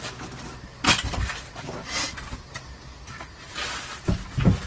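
Wooden boards being handled and fitted against a plank wall: a sharp knock about a second in, scraping and rustling, then two dull knocks near the end.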